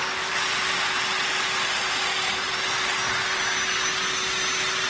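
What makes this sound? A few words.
power tool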